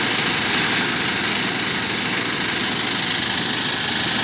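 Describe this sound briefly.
Single-cylinder diesel engine running steadily under load, belt-driving a branch chopper whose rotor whirs as branches are fed in and shredded.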